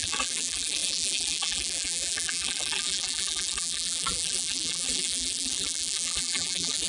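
Bacon-wrapped asparagus and cream-cheese-stuffed jalapeño halves sizzling and crackling as they fry in a pan, with light clicks of tongs turning them. Near the end, a brief rising squeak cuts in.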